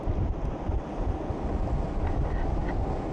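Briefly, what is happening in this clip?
Wind rushing over the camera microphone with the rumble of skateboard wheels rolling fast on asphalt.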